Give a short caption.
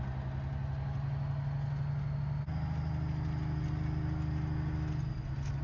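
Truck engine heard from inside the cab while driving across a stubble field, its note dropping and changing pitch several times as it shifts gears.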